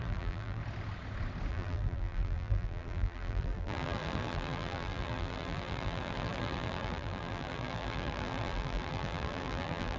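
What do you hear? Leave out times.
Vintage Fordson tractor's four-cylinder engine running steadily, mixed with other tractor engines alongside.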